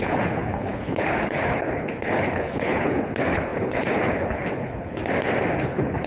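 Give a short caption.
Fireworks display: aerial shells and fountains going off in quick succession, a near-continuous run of sharp bangs and crackling pops with no let-up.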